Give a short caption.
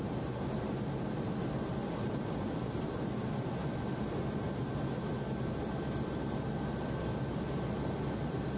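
Military transport aircraft engines running, heard from the open rear cargo ramp, with a strong steady high whine over the engine noise.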